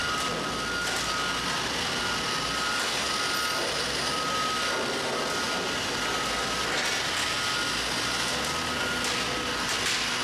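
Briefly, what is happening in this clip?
Liebherr R9200 mining excavator moving.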